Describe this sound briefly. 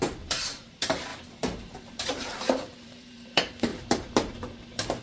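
Metal spoon stirring and knocking against a metal cooking pot on a gas stove.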